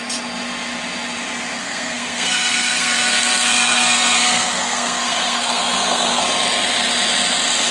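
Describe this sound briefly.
N scale model diesel locomotives running with DCC sound decoders.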